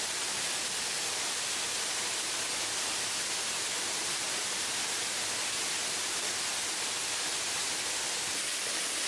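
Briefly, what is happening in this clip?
Waterfall rushing: a loud, steady hiss of falling water.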